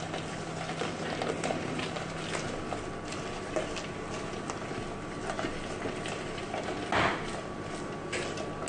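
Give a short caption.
Silicone spatula folding beaten egg whites into a soufflé base in a stainless steel saucepan: quiet soft scrapes and light taps against the pan.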